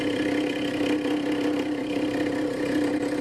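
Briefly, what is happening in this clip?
Small Einhell benchtop metal lathe running with a steady motor and gear whine while turning a brass rod.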